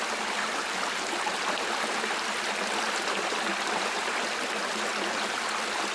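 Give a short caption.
A stream running: a steady, even rush of water with little deep rumble and no separate splashes standing out.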